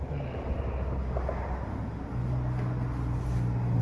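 A steady low mechanical hum, with a second deeper steady tone coming in about halfway through.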